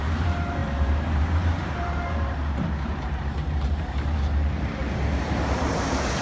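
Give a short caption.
Heavy diesel earthmoving machinery running under load.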